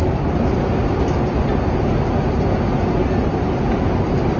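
Airliner cabin noise in flight: a steady, loud rush of engine and airflow noise.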